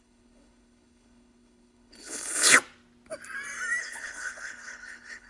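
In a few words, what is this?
sneeze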